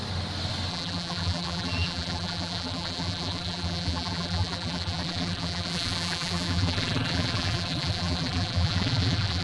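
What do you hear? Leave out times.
Heavy truck's diesel engine running steadily.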